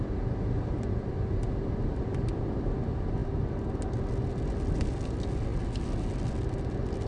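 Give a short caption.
Car driving on a highway, heard from inside the cabin: steady engine and tyre rumble.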